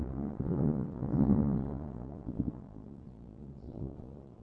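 Thunder rumbling: a long, deep roll that swells to its loudest a second or two in, then slowly dies away.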